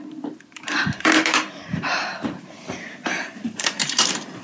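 Handling noise: a sharp click or knock about a second in, then soft rustling and a few more clicks near the end as objects and the camera are moved about.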